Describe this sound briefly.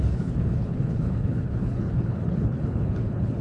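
Airbus A330 jet engines running steadily at takeoff thrust, with the deep rumble of the takeoff roll, heard from inside the passenger cabin.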